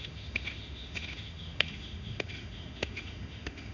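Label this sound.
digging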